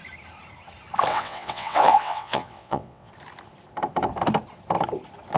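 A hooked bass being landed at the side of a bass boat: water splashing and thrashing, then a series of separate sharp knocks against the boat. It is loudest about half a second in.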